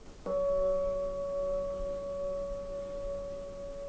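A single struck bell-like tone that starts suddenly about half a second in, then rings on steadily with a few clear pitches, barely fading.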